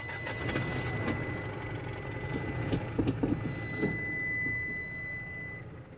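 Dashboard warning buzzer holding a steady high tone while the Isuzu ELF 300's four-cylinder diesel engine is cranked and starts, with a low rumble and a few sharp knocks midway; the buzzer cuts off near the end.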